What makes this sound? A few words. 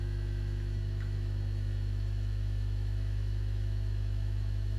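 guitar amplifier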